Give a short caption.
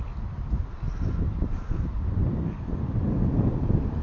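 Wind rumbling and buffeting on the microphone in an open boat.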